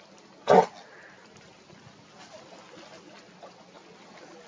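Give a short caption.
Dogs lapping rainwater from a shallow puddle.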